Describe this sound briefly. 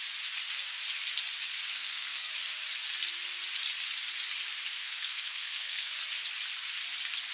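Steady rain falling, an even hiss with many scattered sharp ticks of individual drops.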